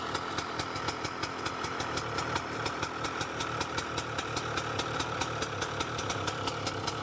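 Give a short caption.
KTM 125 SX's single-cylinder two-stroke engine idling on a stand while it warms up after a cold start, in rapid, even firing pulses.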